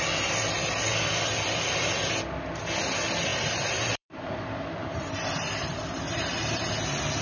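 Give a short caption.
Aerosol can of underbody wax spraying, a steady loud hiss in long bursts broken by several short pauses.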